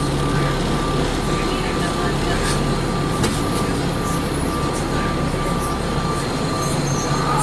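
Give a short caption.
Interior of a Neoplan USA AN459 articulated diesel transit bus under way: the engine and drivetrain run with a steady low hum, and a faint steady high tone runs above it.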